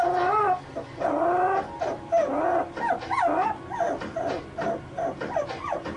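Young puppy howling and whining in its crate, protesting at being crate trained: a run of wavering cries that bend up and down in pitch, the first two longer, then shorter and quicker ones.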